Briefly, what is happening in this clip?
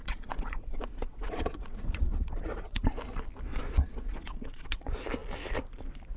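Close-up chewing and crunching of crispy pork and rice, with frequent wet mouth and lip clicks and a few breathy smacks.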